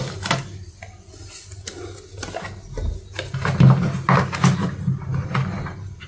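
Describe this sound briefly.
A plush baby doll being handled and set into a hard plastic cradle pod: soft fabric rustling with a few light plastic clicks and taps.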